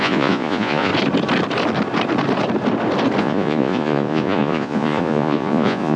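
Heavy wind buffeting the microphone on a boat running fast over open sea, with rushing water and spray and the outboard motor under it.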